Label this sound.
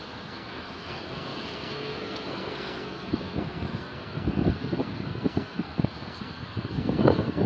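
wind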